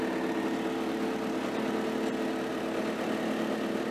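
Ajax Fiori Argo 4000 self-loading concrete mixer's Kirloskar water-cooled diesel engine idling steadily, heard from inside the operator's cab.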